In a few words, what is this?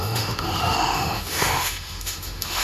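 dog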